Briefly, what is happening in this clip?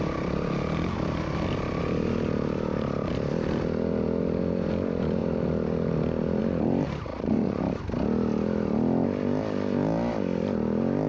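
Yamaha WR250F dirt bike's four-stroke single-cylinder engine running while riding a rough trail, the revs rising and falling repeatedly.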